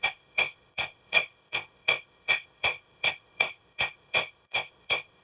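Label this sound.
clock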